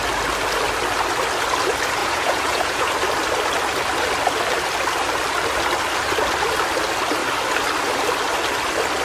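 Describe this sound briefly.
Steady rushing of a shallow river's flowing water, even and unbroken.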